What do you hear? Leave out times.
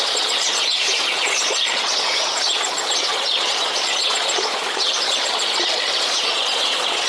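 Many short bird chirps and calls over a steady rush of running water, an outdoor nature ambience.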